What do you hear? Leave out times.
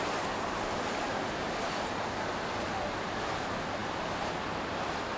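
Ocean surf washing onto a beach: a steady, unbroken rush of breaking waves.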